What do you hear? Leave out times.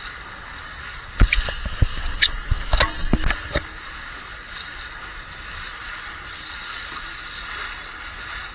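Laser 2 sailing dinghy under way in strong wind: a steady rush of wind and water.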